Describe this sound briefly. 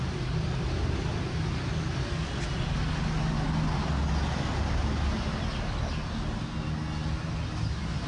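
Steady outdoor background noise: a low, slowly wavering rumble under an even hiss.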